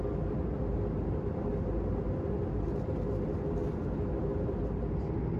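Steady engine and air noise inside the cabin of an Airbus A220-300 with Pratt & Whitney PW1500G geared turbofans: a dense, even rumble with a steady hum in it.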